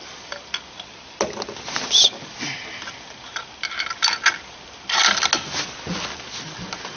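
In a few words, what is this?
rifle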